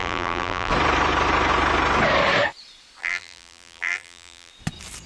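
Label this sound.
toy parts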